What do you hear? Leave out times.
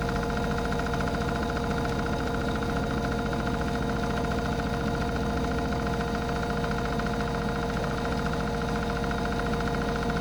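Miele Softtronic toy washing machine running its wash cycle.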